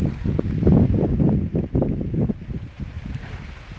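Wind buffeting the phone's microphone: a loud, rough, low rumble that gusts hardest in the first half and eases toward the end.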